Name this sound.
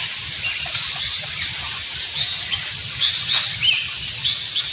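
rooster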